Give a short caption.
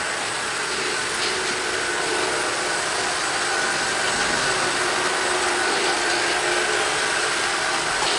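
ILIFE V7 robot vacuum running on a hardwood floor: a steady whir of its suction fan and brushes, with a steady high whine.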